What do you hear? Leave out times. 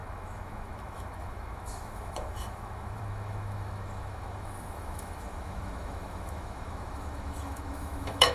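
Steak knife and fork cutting a grilled fish steak on a plate, with a few faint clicks and scrapes.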